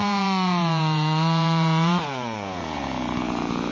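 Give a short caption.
Two-stroke race chainsaws making warm-up cuts through a squared timber. The engine is held at high revs and loaded in the cut several times, with quick rev-ups and drops between cuts and a few lower, quieter spells.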